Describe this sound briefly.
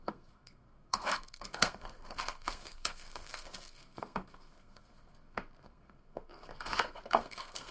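Sealed 2017 Bowman Chrome HTA Choice card box being torn open by hand: irregular bursts of tearing cardboard and crinkling wrapper, with small knocks as it is handled.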